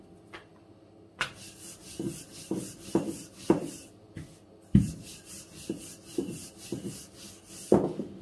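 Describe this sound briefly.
Long, thin wooden rolling pin rolling out baklava dough on a floured wooden tabletop: hissy rubbing as the pin is rolled back and forth, broken by irregular knocks of the pin and hands against the board.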